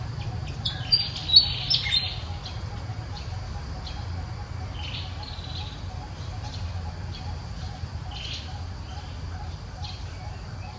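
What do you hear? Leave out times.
Birds chirping in short, high calls throughout.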